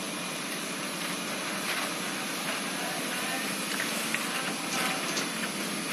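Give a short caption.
Large building fire burning: a steady rushing noise with scattered sharp cracks and pops.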